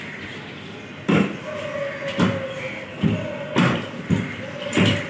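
Knocks and thumps of a laminated wooden cabinet unit being shifted and set against a wall, a handful of them about a second apart.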